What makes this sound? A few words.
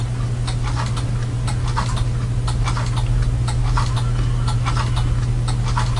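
ticking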